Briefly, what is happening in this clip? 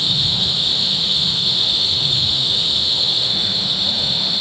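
Steady, unbroken chorus of insects droning at a high pitch, over a low steady rush.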